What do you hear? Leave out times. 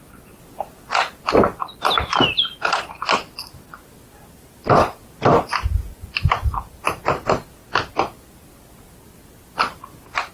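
Hammer driving nails into the wooden planks of an outhouse door.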